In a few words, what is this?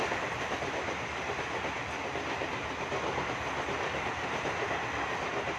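diesel locomotive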